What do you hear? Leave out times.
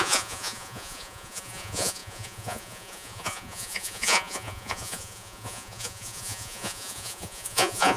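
Handling noises from a funnel and flexible filler hose being worked into a truck's transmission dipstick tube: scattered knocks and light clinks.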